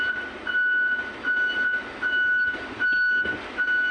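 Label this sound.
reversing alarm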